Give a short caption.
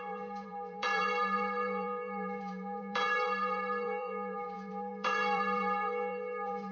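Old church bell swinging in its belfry, its clapper striking in a steady rhythm, each stroke ringing on over a lasting low hum, rung as the prayer bell.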